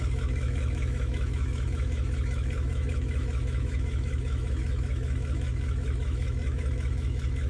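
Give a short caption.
Maxum 3500 SCR cabin cruiser's inboard engines idling at the dock after a cylinder head rebuild.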